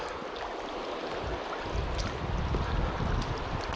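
Flowing river water with wind buffeting the microphone, the low rumble growing louder about halfway through.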